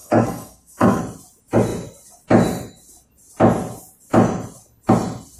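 Pencil drawing short lines along a ruler on paper: about eight separate strokes, roughly one every three-quarters of a second, each starting sharply and fading quickly.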